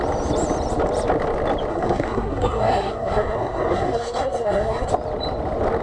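Motorcycle engine running at low speed over a rough dirt road, with scattered knocks and rattles from the bike bouncing on the uneven ground.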